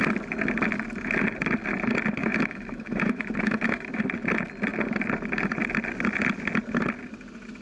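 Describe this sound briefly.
Riding noise from a bicycle in motion: a steady rumble of tyres and wind with frequent rattling clicks.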